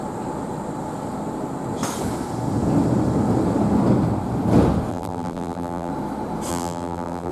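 Running noise inside a Yoro Railway train car in motion: a steady low rumble from wheels and running gear that swells from about two and a half seconds in. Short hisses sound about one and a half, four and a half and six and a half seconds in.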